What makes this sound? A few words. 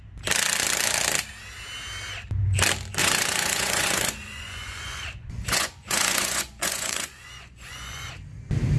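impact wrench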